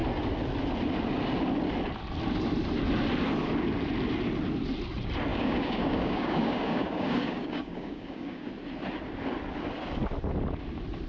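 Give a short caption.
Snowboard sliding and scraping over firm packed snow at speed, a continuous rough rushing noise mixed with wind buffeting the microphone.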